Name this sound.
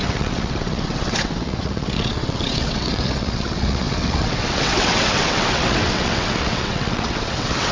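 boat engine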